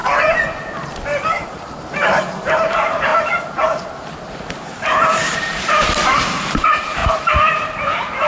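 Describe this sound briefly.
A pack of beagles baying and yelping together, nearly without a break: hounds in full cry as they run a rabbit's track.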